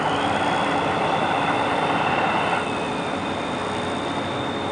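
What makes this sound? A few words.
machinery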